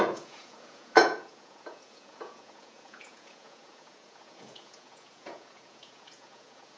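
Two sharp knocks of dishware about a second apart near the start, then faint scattered ticks and drips as milk is poured from a glass over slices of bread on a plate.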